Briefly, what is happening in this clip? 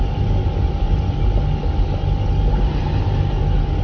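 Aquarium filter running: a steady low hum with a constant thin tone and a faint trickle of water.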